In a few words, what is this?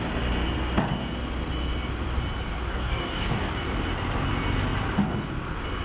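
dump truck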